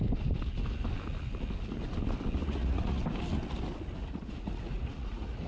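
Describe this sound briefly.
Santa Cruz Nomad mountain bike rolling downhill over a forest dirt singletrack: tyre and trail noise mixed with wind buffeting the camera microphone, and a few knocks and rattles from the bike over the ground.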